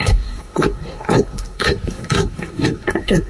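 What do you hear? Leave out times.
Large mass of glittery mixed slime being kneaded, squeezed and pressed flat by hand, giving a dense run of quick wet clicks and crackles.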